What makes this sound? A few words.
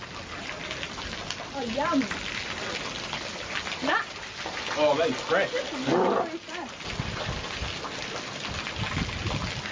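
dripping water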